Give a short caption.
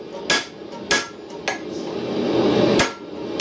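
Heavy hammer blows on a red-hot steel tow ball held in tongs on an anvil, hot-forging it into a swage block.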